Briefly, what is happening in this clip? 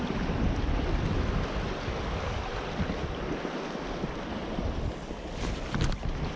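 Strong gusting wind buffeting the microphone, with sea surf washing and breaking around rocks.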